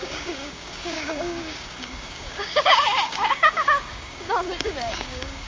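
Boys' voices without clear words as they play-wrestle. From about two and a half seconds in there is a louder stretch of high-pitched, wavering cries lasting about a second and a half.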